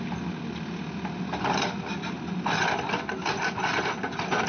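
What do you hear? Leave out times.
Mahindra Earthmaster SX backhoe loader's diesel engine running steadily while the backhoe digs, with repeated bursts of stones and soil scraping and clattering against the bucket.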